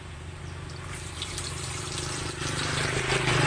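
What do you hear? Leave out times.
Fat heating in a cooking pan and beginning to sizzle.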